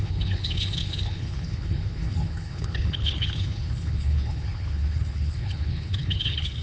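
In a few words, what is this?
chirping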